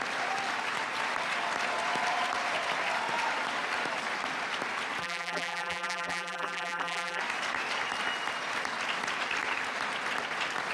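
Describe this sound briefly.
A large audience applauding steadily, a dense sustained clapping.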